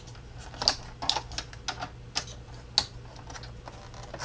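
Scattered sharp clicks and taps of cardstock and hands against a sliding-blade paper trimmer as the sheet is lined up. Near the end comes a short rasp of the blade carriage starting its cut through the cardstock.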